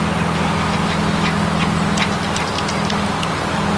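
Hairless cat chewing a catnip leaf: a scatter of small, sharp clicks over about two seconds, over a steady low hum.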